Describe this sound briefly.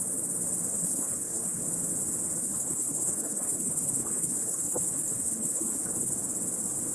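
A chorus of cicadas singing in one continuous, shrill, high-pitched drone that holds steady without pauses.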